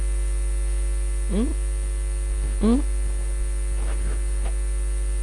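Steady low electrical mains hum, with two short rising vocal sounds about one and two and a half seconds in.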